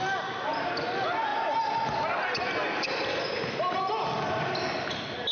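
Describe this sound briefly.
Live indoor basketball game: players' voices calling out and chattering, with a basketball bouncing on a hardwood court, echoing in a gymnasium.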